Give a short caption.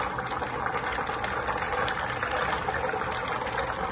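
Water draining in a swirling vortex through a plastic tornado-tube connector from one upturned 2-liter bottle into another, a steady pouring rush whose pitch slowly rises as the lower bottle fills.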